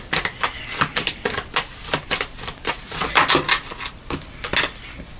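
A deck of divination cards being shuffled by hand: irregular crisp flicks and snaps of the cards, with a few sharper ones about three and four and a half seconds in.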